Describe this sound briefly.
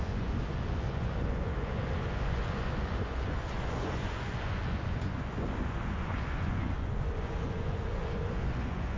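Vespa scooter riding along, its engine running steadily under heavy wind rumble on the action camera's microphone.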